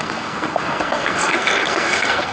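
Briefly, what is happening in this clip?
Skateboard on concrete: several stretches of wheels rolling, broken by many sharp clacks of the board popping and landing.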